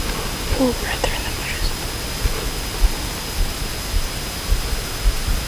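Near quiet: a single sharp click just after the start, a brief faint murmured voice about half a second in, and scattered low bumps of wind or handling on the microphone.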